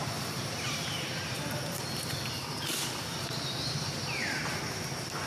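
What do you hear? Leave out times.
Outdoor natural ambience with a steady high hiss.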